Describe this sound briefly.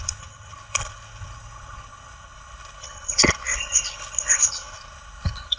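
Small birds chirping and calling on and off, with scattered sharp metallic clicks and a few dull knocks as a small double-barrelled 6 mm Flobert pistol is handled and its mechanism worked.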